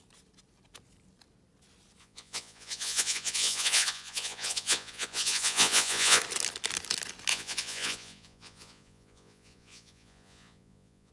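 A trading-card pack wrapper being torn open and crinkled, for about five seconds starting about two and a half seconds in. Soft clicks of cards being handled come before and after it.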